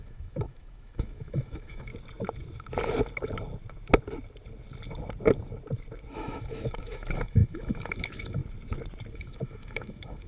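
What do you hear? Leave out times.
Underwater bubbling and gurgling from a scuba diver, recorded below the surface.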